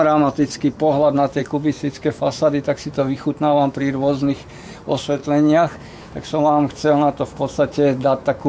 Trhovisko Zilinska
Unedited recording of a talk about local neighbourhood.
Bratislava, Slovakia, 13 June 2014, ~21:00